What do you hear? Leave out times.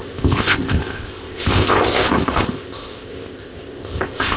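Paper instruction leaflet rustling and crackling as it is handled and refolded, in several short bursts.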